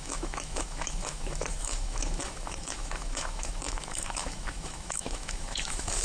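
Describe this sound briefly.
Close-miked biting and chewing of a frozen ice cream bar with a hard pink coating: a steady run of sharp, irregular crackles and crunches as the shell cracks.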